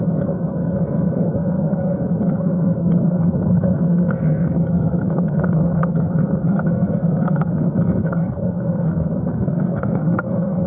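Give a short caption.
Wind noise on the microphone of a handlebar-mounted camera on a road bike being ridden.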